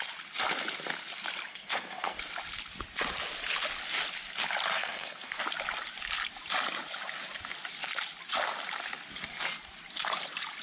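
A hand spade working wet, watery soil: irregular splashing scrapes, one every second or two.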